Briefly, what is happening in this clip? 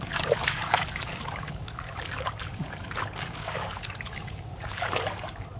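Hands splashing and squelching through shallow muddy water, groping in the mud for catfish: irregular wet splashes and sloshes.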